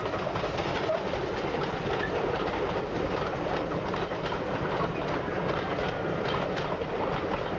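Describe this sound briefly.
GWR pannier tank steam locomotive hauling a train of coaches, approaching and passing.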